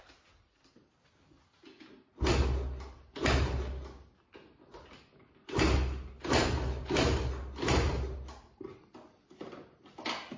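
2004 Husqvarna WR125 two-stroke being kick-started: a series of about nine kicks, each a short mechanical burst as the engine is spun over and dies away within half a second, five of them in quick succession midway. The engine does not catch and run.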